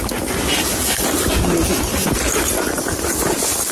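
Rustling of tall dry grass and footsteps on a dirt path as dogs nose through the undergrowth, with a few sharp clicks.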